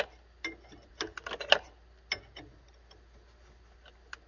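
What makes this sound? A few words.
wrench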